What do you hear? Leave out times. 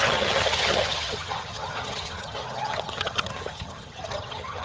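Dogs swimming and splashing in pond water, a continuous sloshing with many small splashes.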